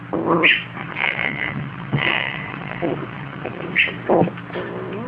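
Kitten growling over its food bowl: a faint low rumble, broken by a few short sharp sounds, the loudest about four seconds in, and a wavering cry near the end.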